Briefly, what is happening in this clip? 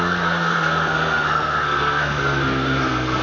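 Honda CR125's single-cylinder two-stroke engine running under way, heard from the rider's helmet.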